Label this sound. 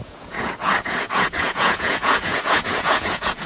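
hand saw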